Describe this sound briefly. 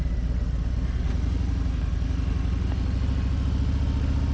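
Harley-Davidson touring motorcycle's V-twin engine running steadily while riding, a low even rumble heard through a helmet intercom microphone.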